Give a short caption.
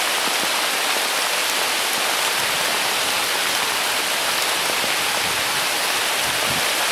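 Heavy rain pouring down steadily, a dense, even hiss of drops.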